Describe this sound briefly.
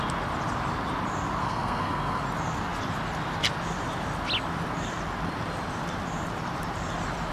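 Small songbirds chirping in repeated quick descending trills over a steady background hum.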